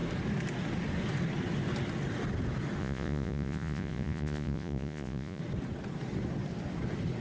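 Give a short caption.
Miniature steam railway train running along its track, heard from an open passenger car: a steady rumble of wheels on rails with scattered sharp clicks.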